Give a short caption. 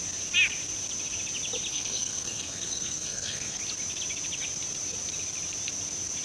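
A steady high-pitched insect drone from crickets or cicadas.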